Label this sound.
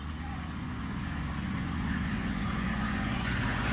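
vehicle engine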